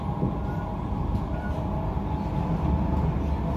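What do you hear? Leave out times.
SMRT C151A metro train heard from inside the car as it accelerates away from a station.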